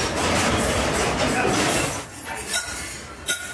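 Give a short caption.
Steel wire mesh panels rattling and scraping against each other as they are handled.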